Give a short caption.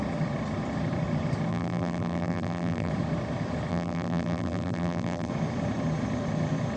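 Steady low mechanical hum.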